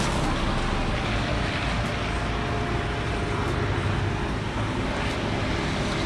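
Hyundai R35Z-9 mini excavator's diesel engine running steadily under working load while its arm and bucket dig in the stream.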